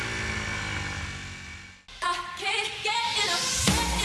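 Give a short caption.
Motorcycle engine heard from on board over steady wind hiss, revving up and down repeatedly as the bike accelerates and backs off through the bends.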